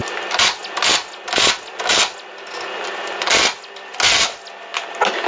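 A run of short scuffing knocks, four about half a second apart, then three more spaced out: footsteps on a concrete workshop floor and tool handling as the mechanic comes to the wheel and kneels.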